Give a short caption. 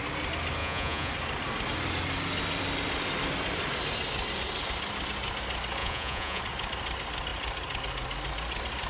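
Wheel loader's diesel engine running steadily, its note rising and falling as the loader lifts and dumps a bucket into a trailer.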